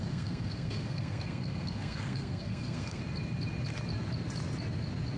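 An insect chirping steadily in high, even pulses, about four or five a second, over a low steady rumble, with a few faint clicks.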